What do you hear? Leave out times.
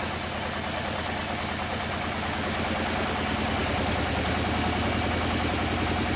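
Sawmill band saw running steadily while its blade rips lengthwise through a crooked teak log.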